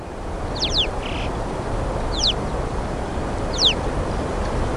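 Alpine choughs calling: four short, high, falling whistles about a second and a half apart, over a steady low rushing background.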